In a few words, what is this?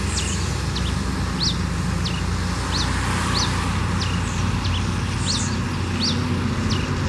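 finch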